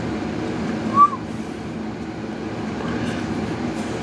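Steady low rumbling background noise, with one short chirp-like squeak about a second in that rises and then falls in pitch.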